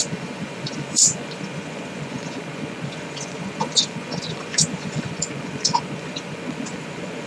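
Scattered light clicks and taps from things being handled at a desk, with one sharper click about half a second in, over a faint low room hum.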